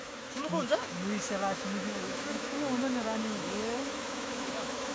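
A colony of wild honey bees buzzing, a steady hum with individual bees flying close past, their buzz rising and falling in pitch as they pass.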